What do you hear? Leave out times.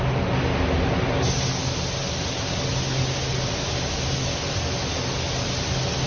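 Loud hiss of compressed air from a handheld air gun and paint spray gun applying waterborne basecoat. It is over a steady low hum from the spray booth's ventilation.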